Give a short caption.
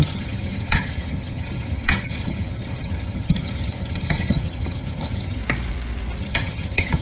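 Wooden spatula stirring and tossing vegetables in a wok while they sizzle faintly over the heat, with scattered scrapes and knocks against the pan.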